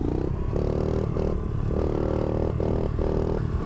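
Honda CRF70 pit bike's small four-stroke single engine running at high revs while being ridden, the throttle cut and reopened several times so the steady engine note breaks off briefly again and again.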